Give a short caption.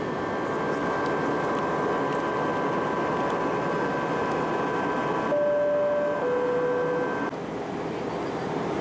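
Steady rush of engine and airflow noise inside a passenger airliner's cabin in flight.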